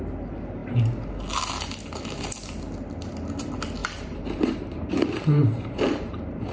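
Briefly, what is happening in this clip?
Eating crispy fried chicken close to the microphone.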